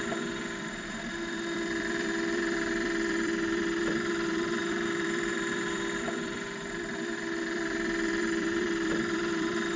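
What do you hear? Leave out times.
Steady electric hum of an HO scale model turntable and locomotive motor running as the turntable bridge turns.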